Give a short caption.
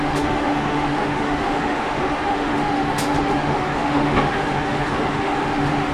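JR Kyushu 811 series electric train running at a steady speed, heard from on board: a constant hum and whine, the loud 'jet sound' the title is about.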